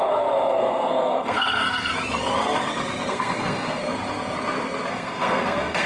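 Battery-operated Road Rippers toy car playing its recorded engine-revving sound through its small speaker, switching about a second in to a rising whine as it drives off. A sharp knock comes near the end.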